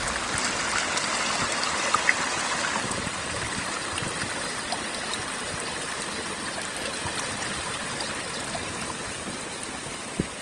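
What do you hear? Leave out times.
Small snow-buried woodland brook running over little waterfalls.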